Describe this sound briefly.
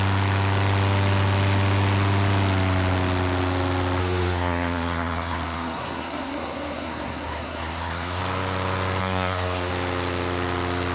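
Paramotor engine and propeller running in flight.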